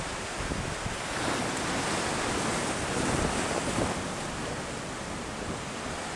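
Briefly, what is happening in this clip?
Heavy sea surf breaking and washing over coastal rocks, a steady roar of water that swells louder several times as bigger waves break. Wind buffets the microphone throughout.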